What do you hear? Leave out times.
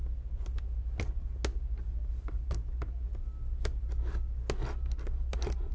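Scattered small clicks and taps of gloved hands working at the screen hinges and chassis of an opened HP Spectre x360 laptop.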